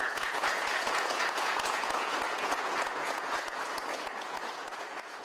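Audience applauding, a dense clatter of many hands clapping that tails off near the end.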